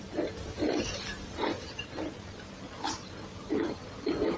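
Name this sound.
chewing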